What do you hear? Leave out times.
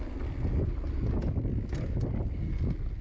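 Wind rushing over the microphone while a mountain bike rolls fast down a dirt trail, its tyres rumbling with scattered knocks and rattles from the bike over bumps.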